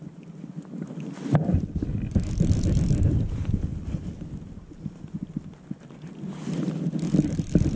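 Wind buffeting the microphone in two gusts, a low rumble with a high hiss, mixed with rustling and small knocks from hands working a fly rod and reel close to the camera; one sharp knock about a second in.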